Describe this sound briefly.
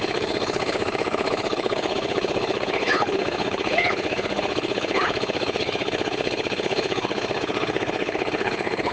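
An engine on a fishing boat running steadily, with a fast, even clatter.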